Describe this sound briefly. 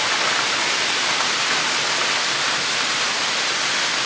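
Thin waterfall spilling off a rock ledge and splashing onto the rocks below: a steady, even hiss of falling water.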